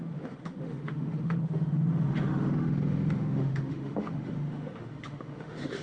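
Eating by hand with rice and fish curry: scattered short smacks and clicks of chewing and fingers working the food, over a steady low buzzing hum that swells louder around the middle.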